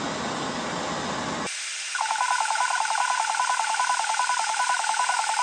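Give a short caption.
Hand-held gas torch flame hissing while brazing a wire frame.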